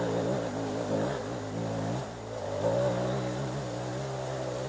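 Off-road motorcycle engines idling, a steady low running note with slight wavers in the revs.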